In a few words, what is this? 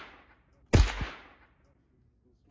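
gun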